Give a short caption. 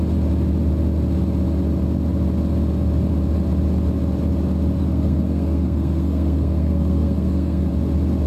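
Rotax 912 four-cylinder engine and propeller of an Aquila A210 light aircraft droning steadily in flight, heard inside the cockpit.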